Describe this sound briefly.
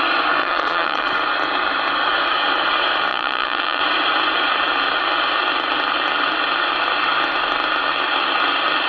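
A CB radio's speaker gives out steady, band-limited static while tuned to a channel during reception.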